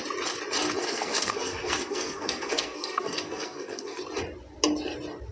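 A metal spoon stirring sugar syrup in a stainless steel kadhai, scraping and clicking against the bottom of the pan several times a second as the sugar dissolves, with one sharper tap about four and a half seconds in.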